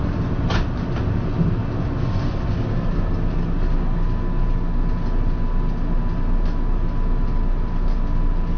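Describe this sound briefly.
Echizen Railway MC6001 electric railcar standing still, heard from the driver's cab: a steady hum of its onboard equipment with a thin high tone.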